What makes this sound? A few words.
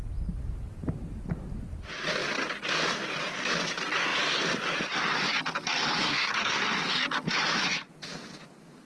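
footsteps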